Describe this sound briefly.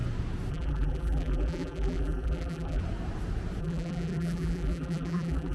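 Street ambience dominated by a steady low rumble of road traffic, with voices faintly in the background.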